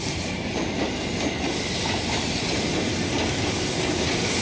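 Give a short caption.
Tobu 20050 series electric commuter train pulling into a station: its wheels clack over the rail joints, growing louder as it nears.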